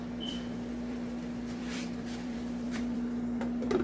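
Diced potatoes, onions and peppers frying quietly in butter and bacon fat in a skillet, with a few faint crackles over a steady low hum. A glass pot lid is set down on the pan near the end.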